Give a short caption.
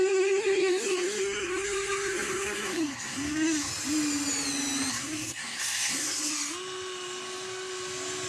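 Huina RC excavator's electric motors whining as the boom, arm, bucket and swing are worked, each movement a whine that rises in pitch, holds and falls away.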